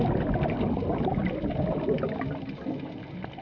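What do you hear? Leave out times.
Scuba diver breathing underwater through a regulator: three long surges of exhaled bubbles, gurgling and rumbling, the last one shorter, with quieter stretches between.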